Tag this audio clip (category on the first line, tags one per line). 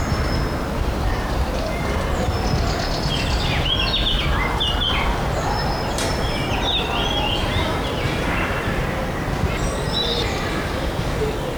Soundscapes > Nature
Rossinyol
Baloo
Tudo